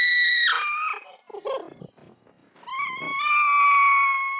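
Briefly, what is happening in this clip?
A human voice pitched up very high by a voice-changer app, coming out as squeals rather than words.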